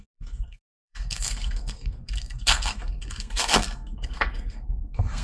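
Baseball trading cards being handled: a run of quick, irregular clicks, taps and rustles, with a few sharper clicks about two and a half and three and a half seconds in.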